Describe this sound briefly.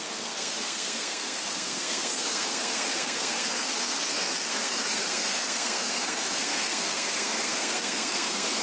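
Steady rush of a tall waterfall pouring into a rocky pool.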